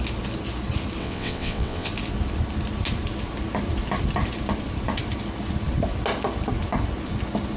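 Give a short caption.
Wooden spatula stirring diced food in a nonstick frying pan: irregular clicks and scrapes against the pan over a low sizzle.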